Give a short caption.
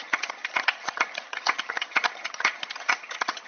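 Audience applauding: many hands clapping together in a dense, steady run.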